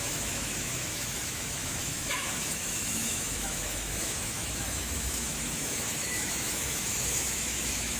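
Heavy rain falling steadily, with the tyres of passing motorcycles and cars hissing through water on the wet road.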